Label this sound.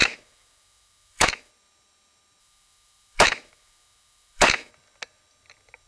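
gunshot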